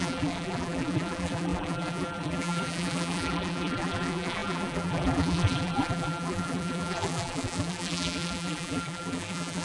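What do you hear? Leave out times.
Factory-floor noise from pneumatic rubber-bladder machines.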